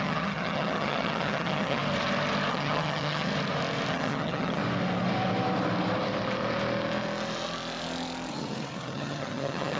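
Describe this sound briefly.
A pack of hobby-class pickup race trucks running at speed together, several engines at once.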